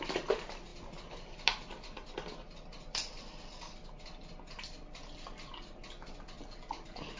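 Light clicks and handling noises as milk is poured from a carton into a small plastic measuring cup, with two sharper clicks about one and a half and two and a half seconds in.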